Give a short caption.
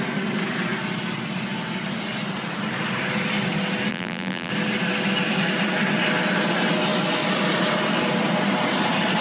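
Helicopter flying overhead, a steady rotor and engine noise with a high whine, growing louder as it comes nearer.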